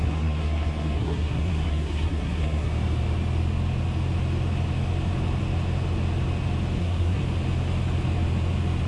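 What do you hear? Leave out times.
Cessna 172's four-cylinder Lycoming engine and propeller droning steadily in the cabin during a descent on final approach, the engine note shifting slightly a couple of times.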